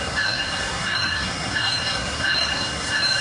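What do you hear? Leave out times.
Two Amtrak P42DC diesel locomotives hauling Superliner passenger cars pass close by at speed.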